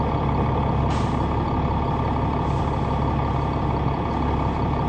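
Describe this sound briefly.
The Caterpillar C9 ACERT diesel engine of a 2004 Neoplan AN459 articulated transit bus, heard on board from the rear seats, running with a steady drone.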